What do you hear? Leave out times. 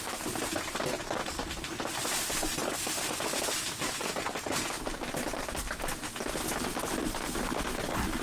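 Kitchen knife chopping green peppers on a wooden cutting board: a long, irregular run of taps and knocks, with some plastic bag rustling.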